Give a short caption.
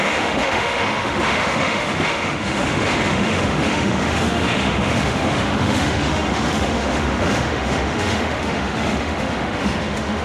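Loaded CSX open-top hopper cars of a stone train rolling past at close range. Their wheels make a steady rumble with a running clickety-clack over the rail joints.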